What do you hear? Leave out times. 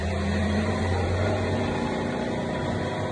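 Motorboat engine running with a steady, even drone.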